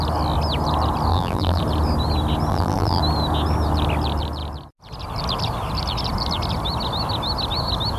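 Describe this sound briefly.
Many small birds chirping busily and without pause.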